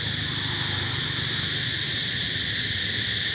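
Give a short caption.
Steady high-pitched insect drone that grows gradually louder.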